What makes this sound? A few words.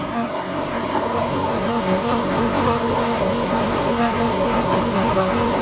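room tone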